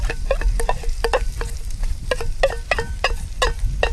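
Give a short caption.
A wooden spatula scraping and knocking inside an upturned metal cooking pot, knocking out chopped onions.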